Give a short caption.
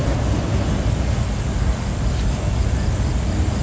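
Motorbike engines running, a steady low rumble with a light hiss over it.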